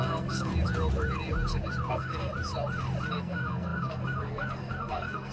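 Police cruiser's siren in yelp mode, a fast rising-and-falling wail repeating about four times a second, over the cruiser's engine and road noise during a high-speed pursuit, heard from inside the car.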